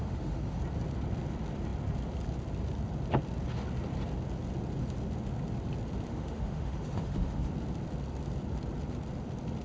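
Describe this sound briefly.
Steady road and engine noise heard from inside a car driving on a snow-covered road.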